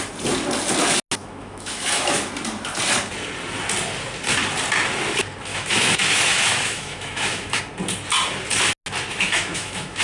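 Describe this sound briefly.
Irregular crackling, rustling and scraping from hands at work on aluminium cabinets, including plastic protective film being torn away. The sound breaks off abruptly several times.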